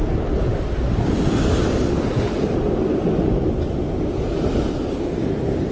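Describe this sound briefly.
Wind buffeting the microphone over sea waves washing on the shore.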